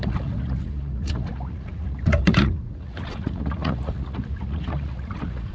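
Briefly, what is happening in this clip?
Kayak being paddled across the water.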